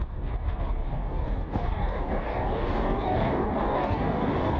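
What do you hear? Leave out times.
Steady rumble of a steel-lattice water tower toppling after explosive charges have cut its legs.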